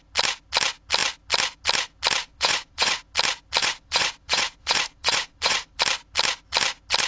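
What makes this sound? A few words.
clicks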